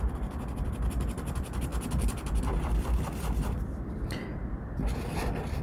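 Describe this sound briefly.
Black felt-tip marker drawing on paper.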